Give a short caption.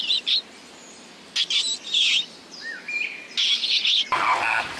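Three animal sounds in turn: first a dense, low rumbling.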